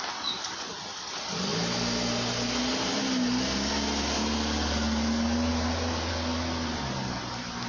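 A motor vehicle's engine on the street, a low steady hum that comes in about one and a half seconds in and fades away near the end, over background traffic noise.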